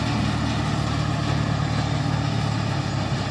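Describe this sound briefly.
IMT 542 tractor's diesel engine running steadily, hitched to a SIP Tornado 40 corn picker.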